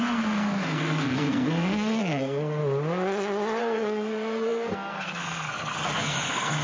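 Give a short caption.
Rally cars at full attack on a gravel stage, one after another, their engines revving hard and rising and falling in pitch through gear changes, with tyre and gravel noise as they slide through the corner.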